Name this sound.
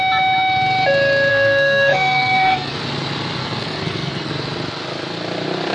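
crossing signal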